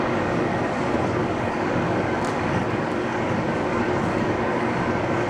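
Homogenizing emulsifying mixer running, a loud steady machine whir with a faint low hum.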